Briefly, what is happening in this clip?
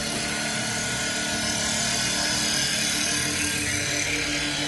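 CNC wood lathe running, its motors and cutters turning a wooden workpiece: a steady machine hum with one constant tone and a high hiss.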